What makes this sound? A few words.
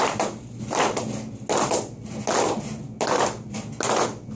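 clapping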